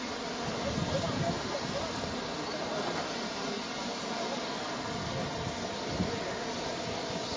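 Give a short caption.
Steady hiss of steam venting from GWR Castle-class steam locomotives standing in steam, with a crowd talking.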